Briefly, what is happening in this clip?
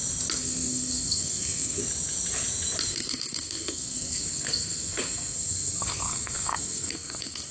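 Steady high-pitched drone of tropical insects calling.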